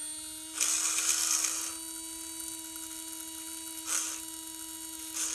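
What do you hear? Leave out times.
The custom RC fire truck's small electric water pump whines steadily while it sprays water.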